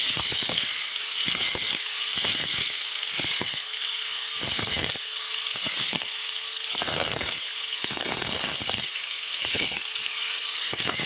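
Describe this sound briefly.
Angle grinder running with a steady high motor whine while its grinding disc is worked against the steel head of a claw hammer, taking off rust.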